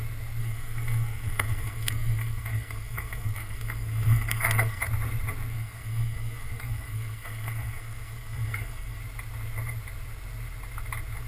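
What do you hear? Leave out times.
Off-road 4x4's engine running at low speed as it drives along a rocky dirt track, a steady low drone heard through a hood-mounted camera. Occasional sharp knocks come from stones and the suspension.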